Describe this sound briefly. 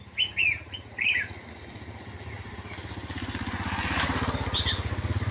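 Red-whiskered bulbul calling.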